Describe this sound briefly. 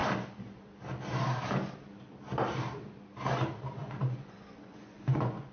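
Kitchen knife slicing peeled eggplant lengthwise on a wooden cutting board.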